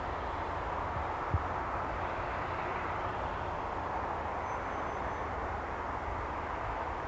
Ul. Ljudevita Gaja, Gojanec, Croatia - Varazdin bypass
Cars driving by on a Varaždin bypass road. A person walking on a gravel road. Recorded with Zoom H2n (MS, handheld).